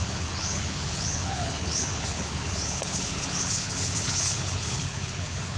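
Outdoor ambience: a short, high, rising chirp repeats about every two-thirds of a second over a steady low rumble. A short wavering call comes about a second in, and a single sharp click near the middle.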